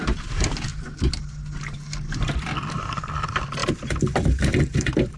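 Fishing handline hauled in hand over hand over the side of a wooden outrigger boat, with a hooked fish on it that he calls fairly big. Irregular knocks and rubbing of line and hands against the boat's boards sound over a steady low hum.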